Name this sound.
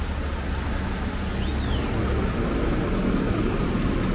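vehicle engine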